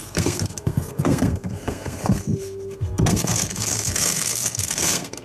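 A cardboard shoebox being slid out, knocked about and opened, with the tissue paper inside rustling and crinkling in uneven bursts.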